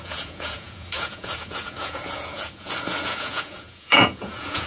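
Shaving brush rubbing lather into a beard: soft, irregular brushing strokes. A brief knock about four seconds in.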